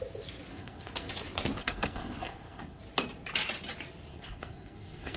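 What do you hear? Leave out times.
Domestic pigeons around a loft, with short bursts of wing flapping and scattered knocks and a faint coo.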